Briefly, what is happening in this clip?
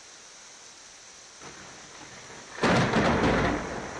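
Steady rain falling through a thunderstorm.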